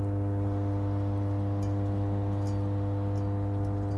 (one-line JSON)
{"title": "Sint-Jans-Molenbeek, Belgium - Beside the electricity substation", "date": "2016-01-29 15:24:00", "description": "Neighborhood hum with traffic and a few dead leaves blowing in the wind. An almost unnoticed sound.", "latitude": "50.85", "longitude": "4.32", "altitude": "34", "timezone": "Europe/Brussels"}